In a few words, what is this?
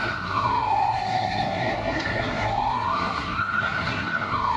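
siren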